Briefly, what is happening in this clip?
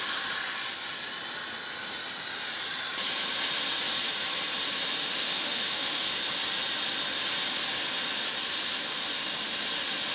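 Turbine helicopter running on the ground, a steady rushing noise with a thin high whine, unchanging throughout.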